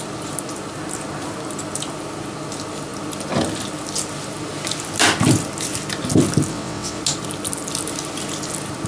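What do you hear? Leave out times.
A fillet knife working the skin off a bream fillet on a wooden cutting board.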